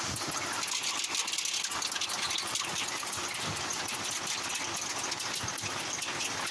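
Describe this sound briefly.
Two-wheeler's engine running steadily while riding at low speed, under a steady rushing noise.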